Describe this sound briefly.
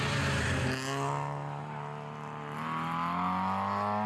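Rally car engine at full stage pace, approaching with the revs rising and falling through gear changes.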